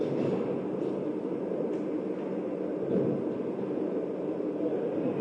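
Steady low din of an indoor ice rink, with indistinct voices of hockey players on the ice.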